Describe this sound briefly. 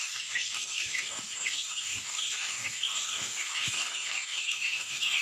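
A cage-full of Japanese quail calling all at once: a dense, continuous chatter of short high chirps.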